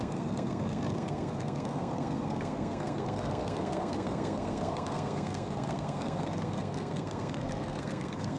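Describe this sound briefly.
OO gauge model goods train of vans running along the layout's track: a steady rolling rumble with many small clicks from the wheels on the rails.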